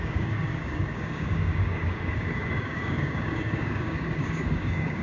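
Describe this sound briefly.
Double-stack intermodal freight train rolling past, its steel wheels running steadily over the rails.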